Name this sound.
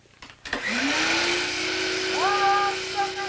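vacuum cleaner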